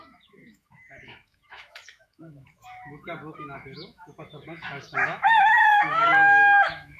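A rooster crowing once, loudly, about five seconds in. The crow lasts about two seconds and ends on a held, falling note, over faint background voices.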